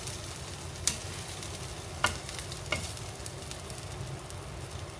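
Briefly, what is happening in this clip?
Tortilla wraps sizzling lightly in a non-stick frying pan over a steady low hum, with scattered sharp taps and scrapes as a spatula turns and presses them against the pan.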